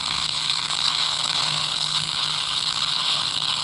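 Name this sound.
MIG welder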